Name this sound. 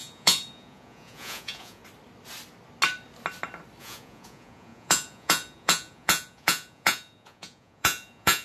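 hammer on anvil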